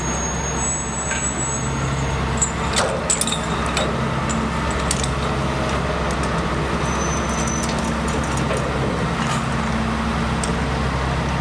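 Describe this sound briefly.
Diesel engine of a crawler cable excavator running steadily as it hoists and swings its clamshell grab.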